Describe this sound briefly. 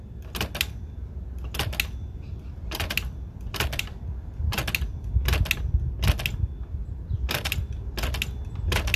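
Merritt index typewriter printing characters one at a time.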